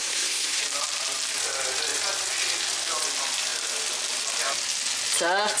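Lardons and sliced onions sizzling steadily in a frying pan, a faint, even hiss.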